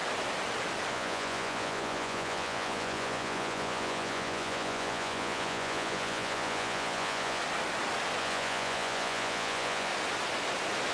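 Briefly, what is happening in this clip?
Steady rush of freefall wind over the camera's microphone: a dense, even hiss with no breaks.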